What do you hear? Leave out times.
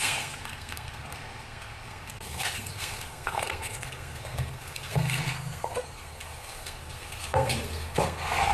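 Thick orange jam pouring from a stainless steel pot into a glass jar.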